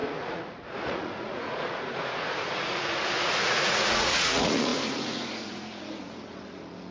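Two drag race cars launching off the starting line together and running at full throttle down the strip. The engine noise builds to its loudest about four and a half seconds in, then fades with a falling pitch as the cars pull away.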